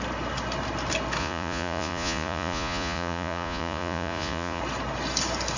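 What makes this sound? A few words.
frying pan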